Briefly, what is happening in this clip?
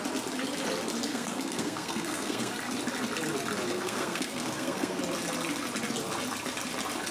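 Water running and splashing steadily into a koi pond, with people's voices murmuring faintly underneath.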